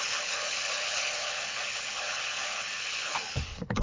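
A power tool running steadily with a whine, cutting off about three and a half seconds in. A deep boom and a couple of sharp knocks follow.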